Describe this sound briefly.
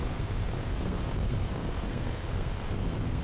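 Steady hiss of the recording's background noise, with no speech.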